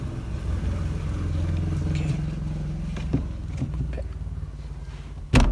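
Gear knob snapped down onto the Kia Forte (Cerato) automatic shift lever with one sharp, loud click near the end, after a few small clicks of handling. Under it runs a steady low hum, the car's engine idling.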